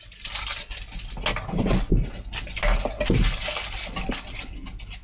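Rummaging through craft supplies while searching for a roll of tape: small hard objects clatter and clink, with a few sharper knocks about one and a half to three and a half seconds in.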